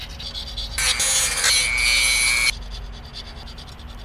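Hand file scraping across the metal edge of a spoon-handle ring held in a vise, trimming it down. About a second in comes a much louder, harsher scrape lasting under two seconds, with a steady high tone in it, that stops abruptly; lighter rasping before and after.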